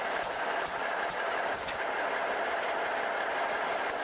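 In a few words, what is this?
truck engine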